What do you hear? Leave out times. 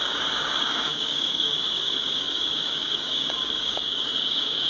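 Freight train of tank cars rolling past at a steady speed: an even rolling noise of wheels on rail, with a constant high-pitched hiss over it.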